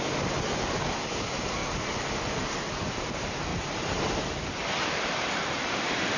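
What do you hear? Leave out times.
Rough surf breaking and rushing, with wind buffeting the microphone.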